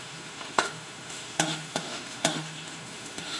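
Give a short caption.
Chopped onion and ginger sizzling gently in oil in a metal pot.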